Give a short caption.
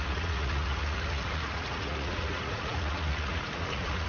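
Steady rushing background noise with a low rumble underneath.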